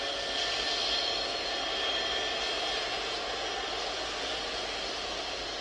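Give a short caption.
Canadian Pacific diesel locomotive running as it moves slowly away.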